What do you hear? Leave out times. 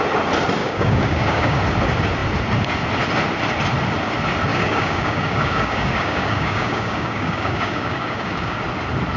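KRL Commuterline electric commuter train passing at speed on the main line, a dense rolling rumble of wheels on rail.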